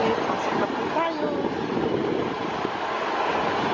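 Loud, steady city street noise, a dense din of traffic and crowd, with faint voices of passers-by in it during the first second or so.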